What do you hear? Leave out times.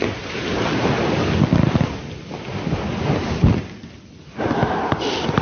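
Bedcovers and pillows rustling close to the microphone as two people shift under a duvet. The noise comes in bursts.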